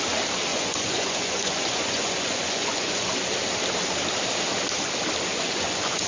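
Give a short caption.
Steady rush of a flowing stream.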